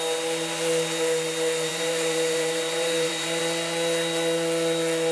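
DeWalt random orbital sander running steadily against the fibreglass gel coat of a boat's bottom, a loud, even whine with a hiss of abrasive on the hull. The gel coat is being sanded thinner so that osmosis blisters can be opened up.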